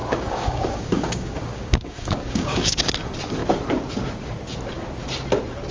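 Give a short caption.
A group practising in a large hall: scattered soft knocks and rustles of movement and clothing over a steady room hum, with faint murmured voices now and then.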